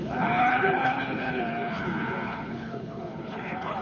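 A baby crying in long, wavering wails on an old black-and-white film soundtrack, growing fainter toward the end.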